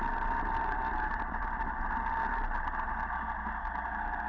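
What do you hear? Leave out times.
Small two-stroke engine of a Jawa Pionýr moped running under way, a steady buzz that wavers in pitch with the throttle.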